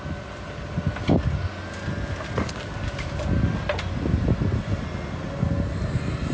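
Caterpillar 323D hydraulic excavator's diesel engine running under load as it dumps a bucket of soil into a dump truck and swings the empty bucket back. A few sharp knocks sound over the rumble, the loudest about a second in, and the engine gets busier from about halfway.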